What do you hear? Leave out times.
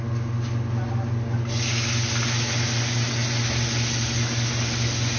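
Light clicks and knocks of hands working at a kitchen counter over a steady low hum.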